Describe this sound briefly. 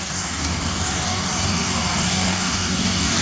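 A steady low engine hum, like a vehicle idling, with a thin high whine over it.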